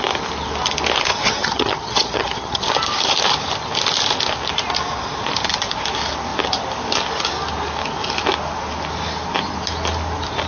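Crisp, irregular crunching and crackling of a tortilla chip being bitten and chewed, mixed with crinkling of its foil wrapper in the hand.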